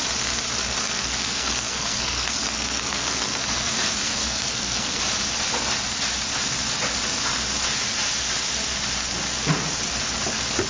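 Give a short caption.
Beef burger patties sizzling steadily in hot fat on a flat-top griddle, a constant high hiss with a few faint clicks now and then.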